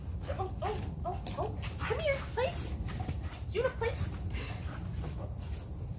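Golden retriever puppy whining in a string of short, high squeaks, mostly in the first four seconds, over a steady low rumble.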